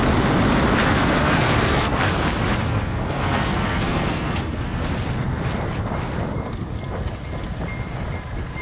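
Wind rushing over a motorcycle rider's helmet camera at speed, with the motorcycle's engine underneath; the rush eases as the bike slows. Near the end a railway level-crossing bell starts ringing, repeated high dings as the barriers come down.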